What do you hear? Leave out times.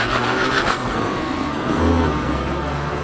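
Tuned cars' engines revving as they pull away.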